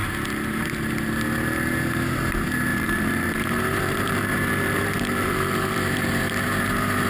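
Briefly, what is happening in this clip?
Quad bike (ATV) engine running while riding a dirt trail, its pitch rising and falling several times as the throttle opens and closes. Occasional sharp clicks and knocks come through over the bumps.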